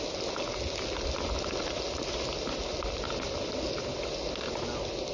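Diced onions frying in hot oil and butter in a pan: a steady sizzle with scattered small pops and crackles.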